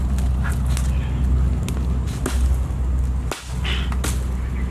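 Dry branches cracking and knocking as firewood is snapped and piled onto a campfire: three loud, sharp cracks in the second half, lighter ticks between them, over a steady low hum.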